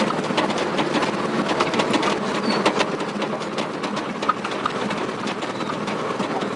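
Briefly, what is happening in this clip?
Truck driving slowly over a rough dirt and gravel track, heard from the cab: engine running under a constant run of irregular rattles and clatters from the bodywork.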